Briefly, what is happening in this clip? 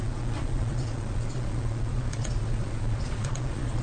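Computer mouse clicks and keyboard key presses, scattered and irregular, over a steady low hum. The clicks come from switching between the select and eyedropper tools with a modifier key and clicking shapes to fill them with colour.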